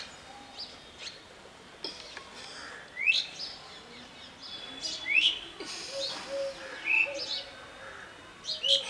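Birds chirping: a few short calls that sweep upward, seconds apart, with other brief chirps, and a run of short lower notes in the second half.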